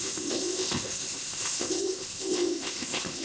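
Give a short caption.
Steak frying in a pan, a steady sizzling hiss, with several sharp clicks and clatters of handling and a few short high voice sounds.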